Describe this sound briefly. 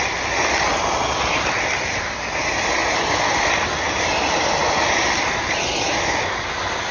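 A 1400-watt water-filter (aquafilter) canister vacuum cleaner running steadily while its floor nozzle is pushed over paving tiles, sucking up crumbs and debris; the pitch of the suction wavers a little as the nozzle moves back and forth.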